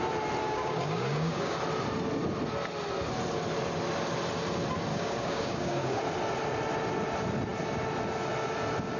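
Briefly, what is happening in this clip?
Heavy diesel logging machinery running at a cable-yarding landing: a steady engine whine that changes pitch a few times, with lower rising and falling engine tones beneath.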